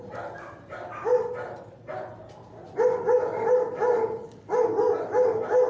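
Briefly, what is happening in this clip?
Dogs barking over and over in a shelter kennel, in runs of sharp barks with short pauses between them.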